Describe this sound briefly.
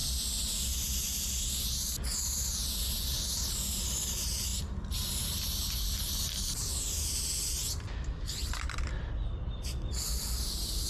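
Aerosol spray-paint cans hissing as paint is sprayed in strokes.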